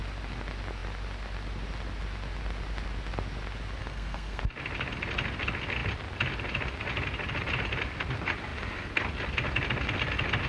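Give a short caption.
Soundtrack noise of an early sound film: steady hiss and crackle.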